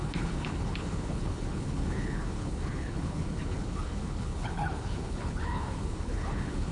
Langel Rheinufer, Köln, Deutschland - Eine Mutter mit Kind und Hund, im Hintergrund ein Schiff
Am Rheinufer, etwa 3-4 Meter oberhalb des Strandes aufgenommen. Eine Frau mit Kind und Hund spielen am Wasser. Im Hintergrund rauscht ein Rheinschiff.
This recording was done on the bank of the Rhine, about 3-4 meters above the beach. A woman with child and a dog are playing at the water. In the background a sounds a ship.
Cologne, Germany, 9 March